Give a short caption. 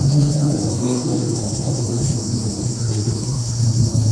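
A steady chorus of insects, such as crickets or cicadas, singing in a high even band, with an uneven low rumble underneath.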